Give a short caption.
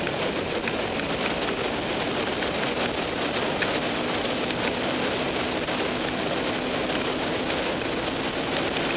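Heavy wind rush over the microphone of a moving motorcycle.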